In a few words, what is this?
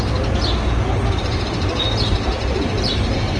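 bird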